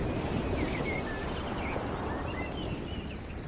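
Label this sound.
nature ambience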